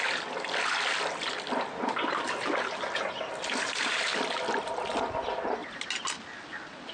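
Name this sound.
pouring water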